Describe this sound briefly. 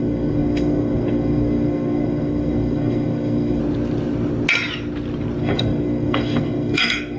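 Metal fork clinking and scraping against a glass food-storage container and a plate as food is scooped out: a few sharp clinks spread apart.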